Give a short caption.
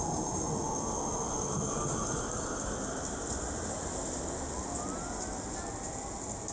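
Busy city street traffic noise.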